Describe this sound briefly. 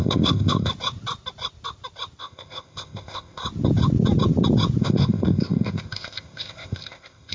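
Chukar partridge calling: a fast run of short clucking notes that starts faint and builds.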